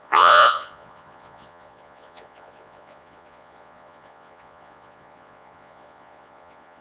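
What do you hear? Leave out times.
Common raven calling.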